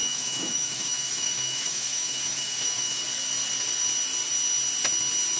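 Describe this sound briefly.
Greenworks pressure washer running steadily, its motor whining at a constant pitch under the hiss of the high-pressure water jet striking the steel bed of a pickup truck.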